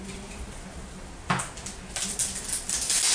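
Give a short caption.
Hockey trading cards being slid and flipped through by hand: two spells of papery rustling.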